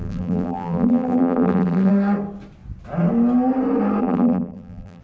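Dairy cow mooing: two long calls of about a second and a half each, the first starting about half a second in and the second following after a short breath.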